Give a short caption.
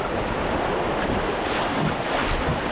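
Fast river water rushing and splashing around a canoe on the move.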